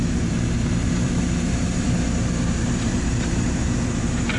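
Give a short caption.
JCB backhoe loader's diesel engine running steadily while its rear excavator bucket digs in soil, with a few short sharp knocks scattered through.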